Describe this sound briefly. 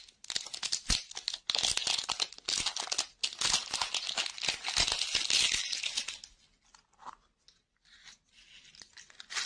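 Thin plastic film wrapper crinkling and tearing as it is peeled off a lollipop toy capsule, in several spells of dense crinkling, with sharp clicks and taps of hard plastic between them.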